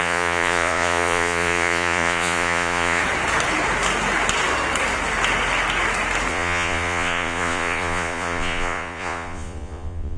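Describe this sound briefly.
Audience applauding steadily, with a few voices calling out over it.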